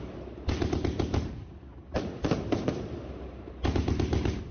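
Fireworks going off in rapid strings of sharp bangs, like machine-gun fire: three volleys about a second and a half apart.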